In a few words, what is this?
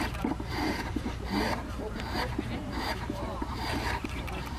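spokeshave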